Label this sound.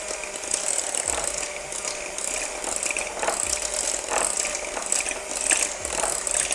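hand mixer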